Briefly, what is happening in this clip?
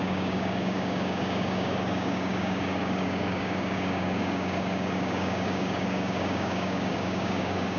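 Light aircraft's engine and propeller running steadily at cruise, heard inside the cabin as a loud, constant low hum over a wash of noise.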